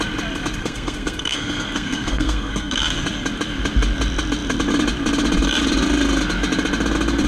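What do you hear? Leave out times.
1989 Yamaha YZ250WR's 250cc two-stroke single engine running as the dirt bike is ridden along a gravel trail, the revs rising and falling. Low wind rumble on the microphone.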